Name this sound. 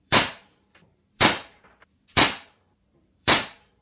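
BB pistol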